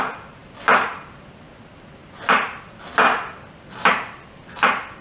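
A kitchen knife slicing a jalapeño pepper on a wooden cutting board. It makes six sharp chops against the board at a slow, uneven pace, with a pause of about a second and a half after the second chop.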